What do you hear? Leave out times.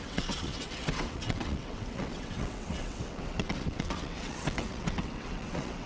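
High Speed Train running past at speed: Mark 3 coach wheels rumbling and clicking irregularly over the rail joints.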